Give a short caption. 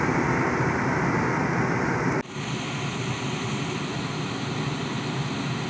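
Steady road and engine noise heard from inside a car.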